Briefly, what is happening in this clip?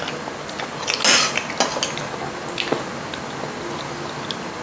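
Someone eating soup from a ceramic bowl: chewing, with scattered clicks of a spoon against the bowl and one sharp knock.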